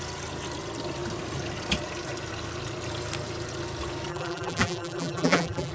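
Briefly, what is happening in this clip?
Water splashing and trickling in a boat's live-well tank.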